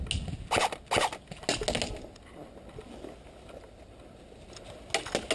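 Airsoft fire: sharp snapping cracks, first two single shots, then a quick cluster, and three more in quick succession near the end, with low rustling between them.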